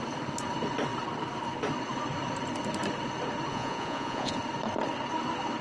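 Scattered clicks and light knocks from hands handling a blender's plastic push-button switch and housing, five or six in all, the loudest pair about five seconds in, over a steady faint high background tone.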